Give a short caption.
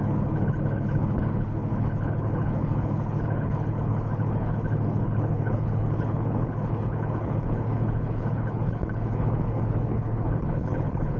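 1979 Ford Mustang Pace Car driving at a steady cruise, heard from inside the cabin: a continuous drone of engine and tyre noise. The engine is still being run in.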